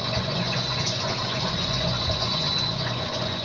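A steady rushing noise with a low hum under it, unbroken throughout.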